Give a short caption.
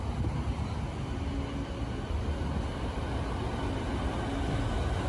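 JR 209 series electric commuter train pulling away from the platform and accelerating. Its motor whine climbs in pitch and the train grows steadily louder as the cars roll past, with the wheels clicking over the rail joints.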